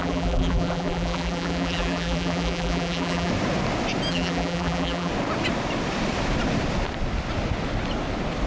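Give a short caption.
Surf breaking and washing up the beach as a steady rush.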